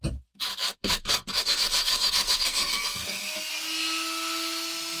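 Quick rubbing or scraping strokes that speed up into a rapid run, then a handheld rotary tool with a small abrasive wheel running steadily at high speed from about three seconds in.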